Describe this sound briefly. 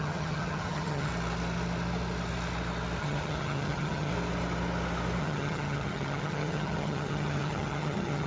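Tamco S7000 combine harvester running steadily while harvesting corn: a loud, even drone of its diesel engine and threshing machinery.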